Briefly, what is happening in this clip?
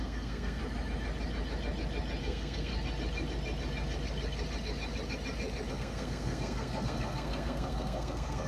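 Passenger train rolling slowly past at close range, coaches first.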